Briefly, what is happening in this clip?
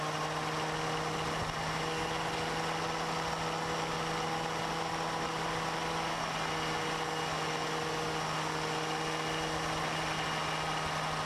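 Bambino go-kart's small two-stroke engine running at speed.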